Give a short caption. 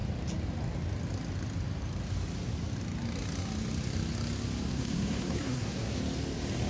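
Steady outdoor background noise: a low rumble with a hiss over it, swelling and easing slightly, with no distinct event standing out.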